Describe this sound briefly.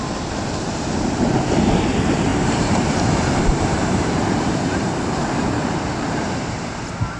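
Ocean surf breaking on a sandy beach.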